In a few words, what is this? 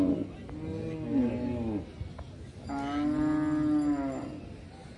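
cow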